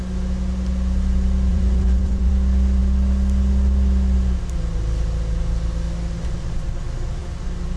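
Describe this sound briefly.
Inside the carriage of a CAF Class 4000 diesel multiple unit under way: the underfloor diesel engine drones under power.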